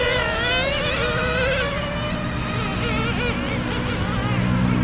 Floodway, New Taipei City - Remote control car
Remote control car, Zoom H4n+Rode NT4
New Taipei City, Taiwan, 12 February 2012